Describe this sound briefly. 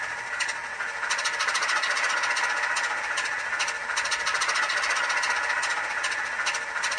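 DCC sound decoder in an N gauge Farish Class 25 model playing a diesel engine start-up sequence through its tiny speaker, thin and tinny with almost no bass.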